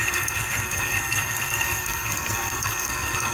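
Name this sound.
kinetic sculpture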